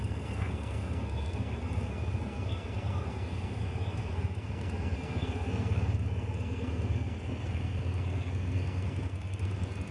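Diesel locomotive's engine running with a steady low drone.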